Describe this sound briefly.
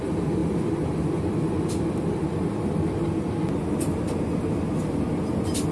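Steady low rumble of a Boeing 777-300ER airliner cabin in cruise, the constant noise of airflow and engines heard from inside.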